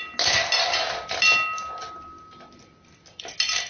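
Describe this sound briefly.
Metal clinks and knocks from a bicycle rear cassette, chain and add-on gear pair being turned by hand: several sharp strikes, a few leaving a short ringing tone.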